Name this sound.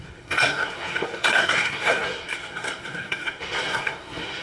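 cutlery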